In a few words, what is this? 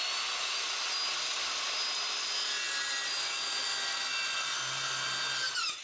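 circular saw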